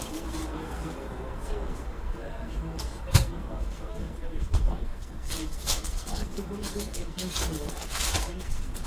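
Foil trading-card pack wrapper crinkling and tearing as it is ripped open and the cards are pulled out, with sharp crackles every few seconds. Faint voices from a TV broadcast run underneath.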